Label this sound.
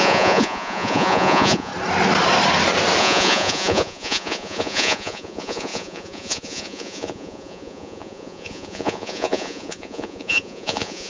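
passing vehicle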